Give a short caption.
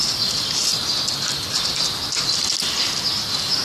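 Dogs' claws clicking and pattering irregularly on concrete as several dogs walk and turn about, over a steady faint high-pitched hiss.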